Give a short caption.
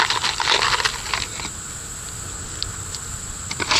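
Cartridges being taken from a cardboard box and pushed one by one into the cylinder of an H&R 926 break-action .22 LR revolver.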